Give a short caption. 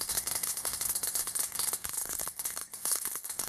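Continuous dense crackling hiss of high-voltage sparking as a Leyden-jar capacitor bank, charged from a high-voltage source, discharges through a specially prepared 200-watt incandescent bulb.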